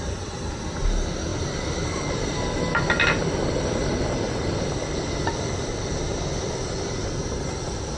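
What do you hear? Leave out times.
Pot of vegetable soup cooking, its liquid bubbling and sloshing steadily, with a few sharp knocks against the pot scattered through.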